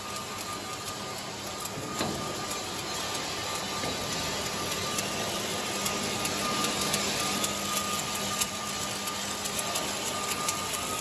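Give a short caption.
Stick (shielded metal arc) welding: the electrode arc crackles and sizzles steadily as a bead is run along an inside seam of a sheet-metal box, with a faint steady high tone underneath.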